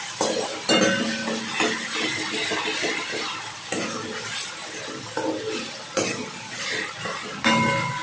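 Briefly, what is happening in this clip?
Chopped tomato and onion sizzling in oil in a metal kadai while a metal ladle stirs and scrapes the pan, with scattered knocks of ladle on pan.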